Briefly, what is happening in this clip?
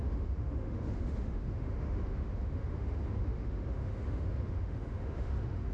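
Wind buffeting the microphone.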